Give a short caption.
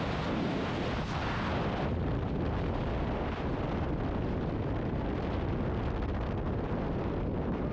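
Strong rushing wind buffeting the camera microphone during a tandem skydive, a steady, loud roar of wind noise.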